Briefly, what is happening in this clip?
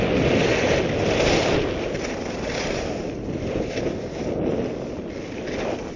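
Wind rushing over a skier's body-worn camera microphone during a downhill run, with the skis scraping over chopped-up piste snow. The scraping swells louder a few times as the skier turns.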